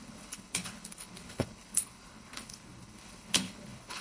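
Dried negro pepper (uda) pods being plucked off their stalks by hand: four sharp snapping clicks, one every second or so, over faint handling rustle.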